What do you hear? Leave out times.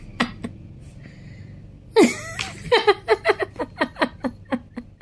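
A woman laughing in quick repeated bursts, in two bouts.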